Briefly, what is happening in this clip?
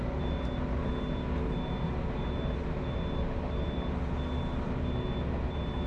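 Skid steer engine running steadily under work.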